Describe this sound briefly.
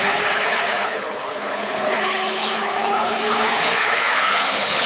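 Holden Commodore V8 Supercar's V8 engine at racing speed, loud. It rises in pitch again and again under acceleration and drops back off the throttle.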